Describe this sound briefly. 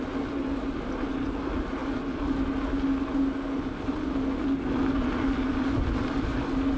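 Bicycle rolling along a city street.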